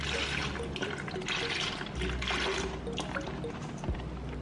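Coconut milk pouring from a carton into a plastic bucket onto sugar, trickling and splashing unevenly, with a stronger gush about two and a half seconds in.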